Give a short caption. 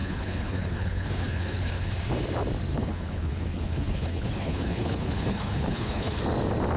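Motorcycle engine running at a steady cruising speed, its hum drifting slightly in pitch, under heavy wind rushing over the camera microphone.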